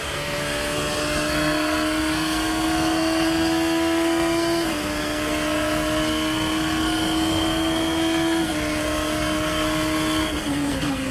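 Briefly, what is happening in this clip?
Radical SR3 race car's engine at high revs, heard onboard. Its pitch climbs.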